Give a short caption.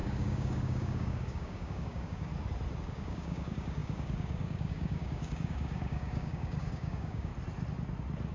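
City street traffic: a steady din of cars and other vehicles running by, with engine rumble swelling louder a couple of times as vehicles pass close.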